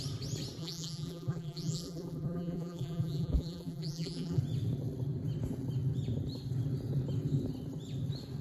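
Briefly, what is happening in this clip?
Wild birds chirping.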